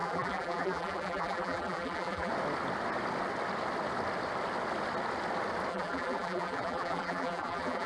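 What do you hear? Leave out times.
Shallow mountain creek flowing over small rock ledges and cascades, heard from just above the water surface: a steady, unbroken rush of water.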